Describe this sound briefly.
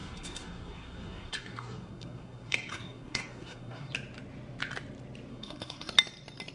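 Kitchen food-prep sounds: scattered taps and crinkles as raw bacon goes onto a foil-lined sheet pan and eggs are cracked into a ceramic bowl.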